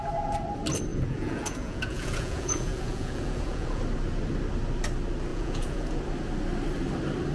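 Seoul subway train running, heard from inside the car: a steady low rumble of wheels on track with sharp clicks and knocks scattered through it. A steady tone stops about half a second in.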